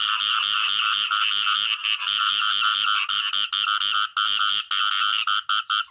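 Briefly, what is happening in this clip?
Khiat i-mo frogs calling.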